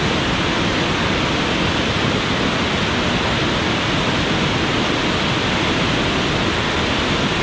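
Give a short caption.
Steady rush of a fast-flowing river running high after rain, with a few faint clicks of folding camp-frame poles being fitted together.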